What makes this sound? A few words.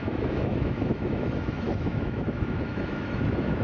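airplane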